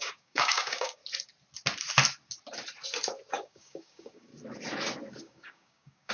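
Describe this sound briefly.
Gold foil wrapping paper crinkling and tearing as it is stripped off a small cardboard box, in long noisy stretches. Scattered clicks and rustles follow as the box and a stack of trading cards are handled.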